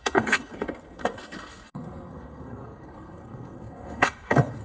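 Skateboard wheels rolling over rough pavement with a steady low rumble, broken by sharp clacks and knocks of the board against the ground, several in the first second and again near the end.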